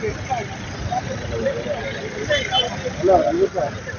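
Voices talking over steady street traffic noise.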